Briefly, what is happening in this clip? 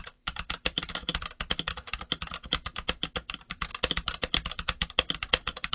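Redragon K530 Pro mechanical keyboard with lubed Redragon Brown tactile switches and OEM-profile doubleshot ABS keycaps being typed on fast and continuously. A few separate key clicks come first.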